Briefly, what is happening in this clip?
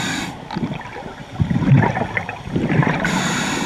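A diver breathing underwater through a scuba regulator.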